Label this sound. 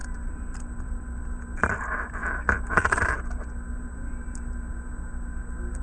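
toy parts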